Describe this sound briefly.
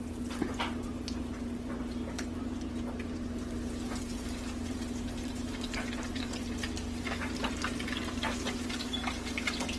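Breaded fish fillets frying in hot oil in a skillet.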